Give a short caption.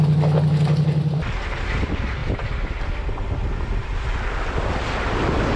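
A vehicle's engine drones steadily.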